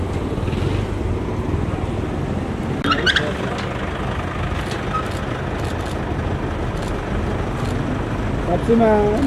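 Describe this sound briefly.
Car engines running in street traffic.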